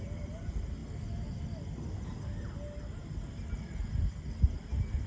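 Low, gusty rumble of storm wind buffeting the microphone, with stronger gusts in the last couple of seconds. A few faint, short distant calls can be heard in the first half.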